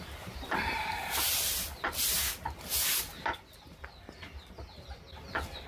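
A chicken calling in a few loud bursts during the first three seconds or so. Light clicks of steel plates and a tumbler follow.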